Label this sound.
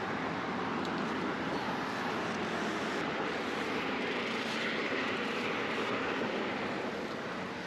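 road traffic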